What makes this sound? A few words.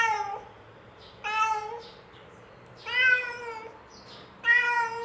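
cat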